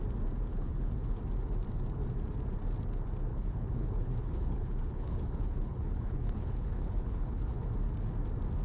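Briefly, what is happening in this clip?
Car driving on a rain-wet road: a steady rumble of tyres and engine, unchanging throughout.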